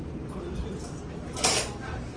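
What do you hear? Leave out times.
Busy shop ambience: indistinct chatter of people, with several sharp clinks and knocks scattered through it.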